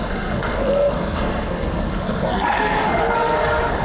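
A voice calls out for about a second near the end over the hush of a large indoor arena crowd, with a few faint knocks before it.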